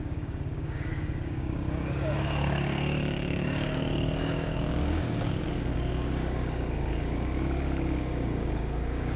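Motorcycle engine running steadily while riding over a rough, rocky dirt track, the engine note picking up a little about one and a half seconds in and then holding.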